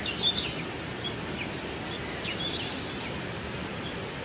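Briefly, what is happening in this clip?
Steady rush of a waterfall.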